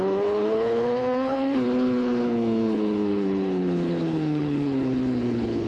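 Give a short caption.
Honda CBR600RR's inline-four engine heard on board while riding. It rises in pitch as the bike accelerates, falls back, and rises again.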